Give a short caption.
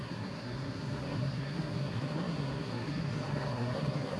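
Steady outdoor background noise: a low, even rumble with a thin, constant high-pitched hum on top.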